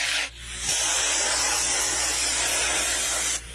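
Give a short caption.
Compressed air from an air-compressor blow gun blasting into a desktop computer's case and fans to blow the dust out.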